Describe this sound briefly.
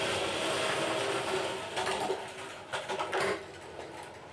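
Casters of a home-made engine dolly rolling over the ground under a spare Morris engine.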